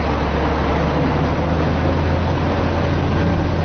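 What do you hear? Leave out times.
Hisatsu Orange Railway single-car diesel railcar setting off.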